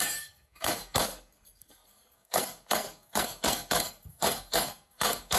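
Handgun shots fired rapidly, about thirteen in all, mostly in pairs a third of a second apart. There is a gap of about a second and a half after the first four shots, then the shots resume.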